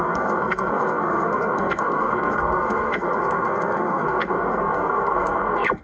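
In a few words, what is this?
radio receiver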